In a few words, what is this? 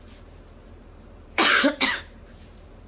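cough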